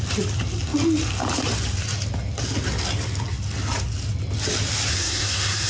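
Plastic gift packaging and a cardboard carton being unwrapped by hand: crinkling plastic, rustling wrapping and cardboard flaps, with one sharp tap a little under one and a half seconds in. A steady low hum runs underneath.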